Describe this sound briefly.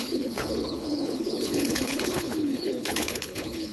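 A flock of domestic pigeons cooing together, a continuous low, churning chorus of overlapping coos, with a few short sharp clicks among them.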